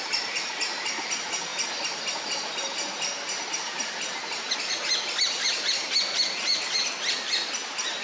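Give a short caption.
Woodpecker nestlings begging from inside a tree nest hole.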